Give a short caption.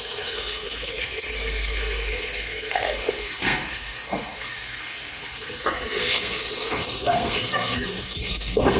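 Pork ribs sizzling in an aluminium pressure cooker, stirred with a wooden spoon.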